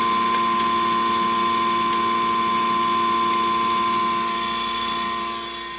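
Stoneless maize pulverizer mill with its blower running: a loud, steady machine whine with several held tones, with maize kernels feeding into the grinding chamber. There are occasional light ticks, and it drops a little in level near the end.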